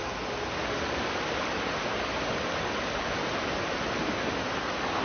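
Small river running over rocks and a low waterfall: a steady wash of rushing water.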